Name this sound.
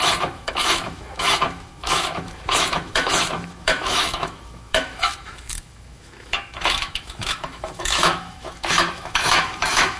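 ratchet wrench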